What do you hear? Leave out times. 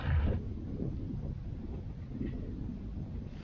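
Small wooden fishing boat's motor running with a steady low hum as the boat moves across the water, with wind and water noise.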